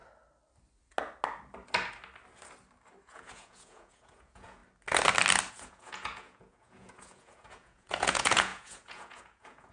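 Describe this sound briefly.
A deck of Wild Unknown Animal Spirit oracle cards being shuffled by hand.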